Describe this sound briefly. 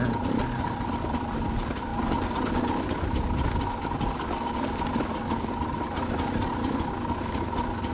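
Two-stroke enduro motorcycle ridden over a rough, stony track, its engine revs rising and falling repeatedly with the throttle, over a steady high tone.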